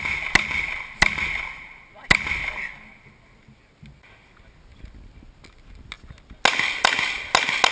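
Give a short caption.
Pistol shots fired rapidly during a USPSA practical-shooting stage, mostly in quick pairs.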